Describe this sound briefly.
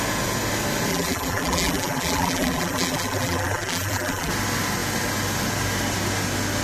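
Mercedes M119 5.0-litre V8 in a W201 running on a chassis dynamometer with tyres and rollers turning.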